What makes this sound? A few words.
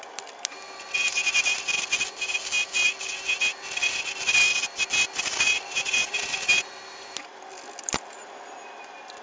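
wood lathe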